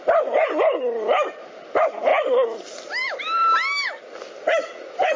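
Dogs barking rapidly at a snake they are attacking, with a run of high, arching yelps about two and a half seconds in, then a few more barks.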